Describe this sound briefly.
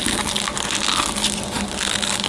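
Silicone spatula folding whipped cream into mascarpone cream in a glass bowl.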